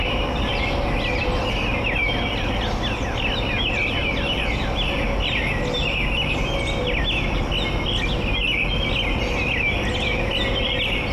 Soundscapes > Urban
AMBSubn-Summer Early Morning in a Neighborhood Subdivision, distant interstate traffic, birdsong, garbage truck, 5AM QCF SPring Hill Tennessee Sony M10
Early Summer Morning in a Neighborhood Subdivision, 5AM, distant interstate traffic, birdsong
field-recording, residential, suburbia, subdivision, neighborhood, summer, morning, birdsong